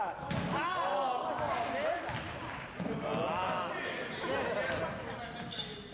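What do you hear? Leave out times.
A basketball being dribbled on a hardwood gym court, with the voices of players and spectators talking and calling out all through.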